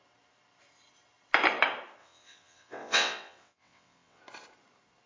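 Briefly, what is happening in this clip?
Wooden pieces and tools being handled and set down: a series of short knocks and clatters with some rubbing and sliding in between.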